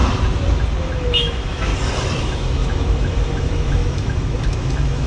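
Steady low rumble of a car's engine and tyres heard from inside the cabin at low speed, with a faint light ticking about twice a second.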